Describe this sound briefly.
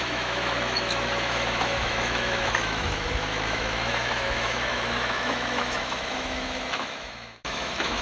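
Diesel engine of a Komatsu D51PX bulldozer running steadily, its engine speed rising and falling several times as it works.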